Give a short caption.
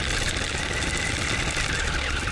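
New Bright Corvette radio-controlled car running on rough tarmac, heard from a camera mounted on the car: its battery-powered electric motor and gears whine over the rumble and crackle of the tyres on the road.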